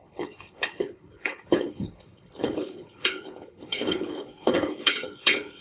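A spatula scraping and knocking repeatedly against a metal pot, in irregular strokes, while chopped onions and green chillies are stirred to fry in a little oil.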